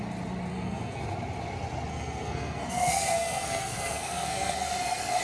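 Steady low mechanical rumble, with a higher drone and hiss joining about three seconds in.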